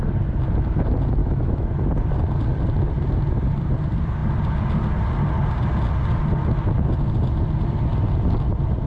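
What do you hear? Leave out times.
Steady wind rushing over a GoPro microphone on a road bike at race speed, with the low rumble of the ride underneath.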